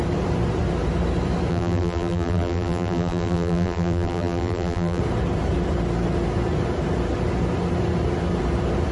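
Steady low machine hum with a soft hiss and a few unchanging tones.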